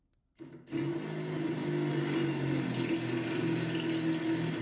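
Cordless drill boring a 13/32-inch hole through the steel snowblower side plate, its motor running steadily under load for about four seconds. It starts about a second in and stops just before the end.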